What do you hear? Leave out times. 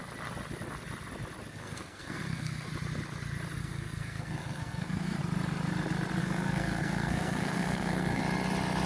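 Vehicle engine running while driving along a road, with steady road and wind noise and a few knocks.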